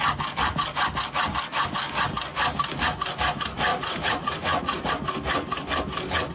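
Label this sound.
hacksaw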